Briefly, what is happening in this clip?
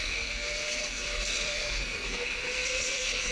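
Electric go-kart motor whining, its pitch rising each time the kart accelerates out of a corner, over and over. Short tyre squeals come in as the kart slides through the turns.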